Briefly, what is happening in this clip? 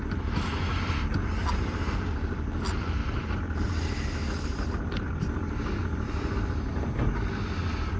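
Boat motor running with a steady low drone, with a few faint knocks on the hull.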